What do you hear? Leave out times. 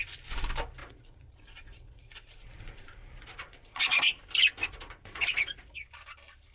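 Pet budgerigars chirping in short, scattered calls.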